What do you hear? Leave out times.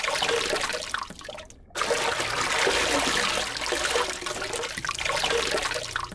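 Trickling, splashing water.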